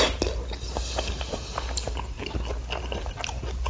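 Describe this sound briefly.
A man chewing a mouthful of fish cake in tteokbokki sauce close to the microphone, with many small wet clicks.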